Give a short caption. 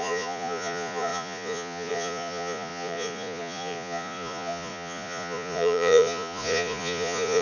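Bells worn by a moving flock of sheep and goats, many at different pitches, clinking and clanking continuously as the animals walk.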